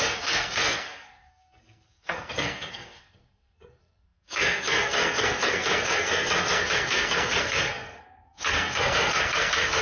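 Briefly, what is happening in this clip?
Ball-peen hammer rapidly striking a sheet-metal car grille backed by a piece of metal, hammering out dents and taking down high spots.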